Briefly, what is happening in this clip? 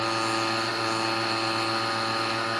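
Stepper-motor-driven rose engine lathe starting abruptly and running steadily.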